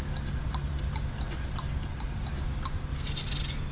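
Mouth beatboxing: scattered clicks and a short hissing hi-hat sound about three seconds in, over the steady low drone of the truck's engine heard inside the cab.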